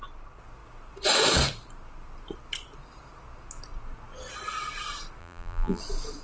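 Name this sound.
breathing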